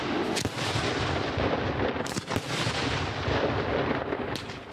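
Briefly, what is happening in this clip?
Daytime fireworks: aerial shells bursting with loud bangs, each trailing off in a long rolling echo.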